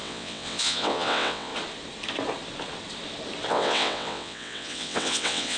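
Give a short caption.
Irregular clicks and knocks, some with a short wet squish: a knife cutting raw liver into cubes on a wooden cutting board.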